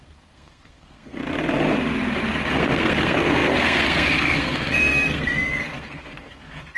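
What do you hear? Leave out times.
Motorcycle with sidecar running.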